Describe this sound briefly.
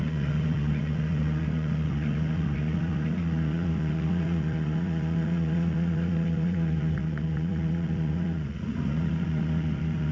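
Motorboat engine running steadily under way.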